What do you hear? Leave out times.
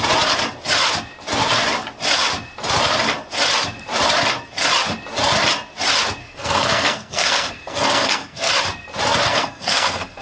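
A 4.5-foot one-man Tuttle-tooth crosscut saw cutting through a gray birch log.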